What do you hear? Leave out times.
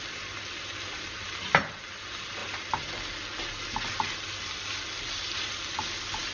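Prawns and chopped garlic sizzling in hot oil in a small steel frying pan, stirred with a spatula, with a few sharp clicks from the spatula against the pan.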